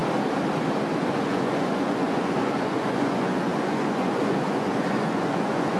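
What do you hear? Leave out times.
Vertical-shaft hydroelectric turbine-generator unit running: a loud, steady rushing noise of machinery and water with a low hum underneath.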